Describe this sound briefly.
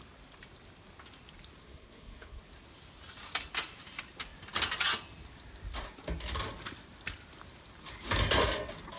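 Plastic baskets being pulled out of a wire rack and set down on a metal grating.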